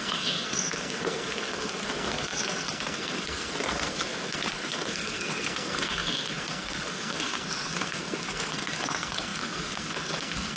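A swarm of grasshoppers clustered on tree trunks, making a faint, scattered pattering of small ticks and clicks that sounds like raindrops.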